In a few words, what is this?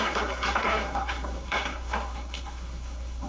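doweling jig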